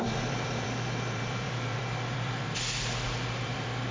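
Steady low hum from the centrifuge gondola's audio feed, with one sharp click just after the start and a short hiss about three seconds in.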